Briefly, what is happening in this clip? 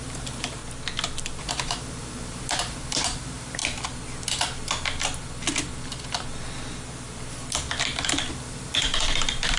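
Typing on a computer keyboard.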